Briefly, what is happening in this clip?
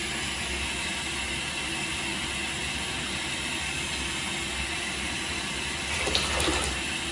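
Shallow bathwater splashing as an F2 Savannah cat paws and smacks at it in a bathtub: three short bursts.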